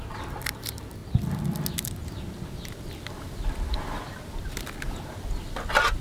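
Light clicks and rustles of hands handling raw mantis shrimp on a wooden board, with a soft knock about a second in and a short rasp near the end, over a low steady background rumble.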